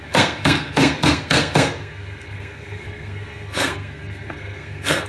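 A freshly drilled wooden podium knocked six times in quick succession, about four sharp knocks a second, then two softer knocks, as it is tipped up to shake out the drilling shavings.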